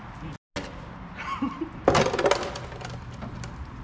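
Small hard debris clattering in a pickup truck's bed as it is cleared out: a brief burst of rapid clinks and knocks about two seconds in.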